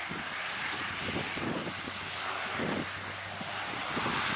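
Turboprop engines and propellers of a Bombardier Dash 8 Q400 airliner running as it rolls along the ground. A steady rushing roar sits over a steady low propeller hum and grows louder toward the end.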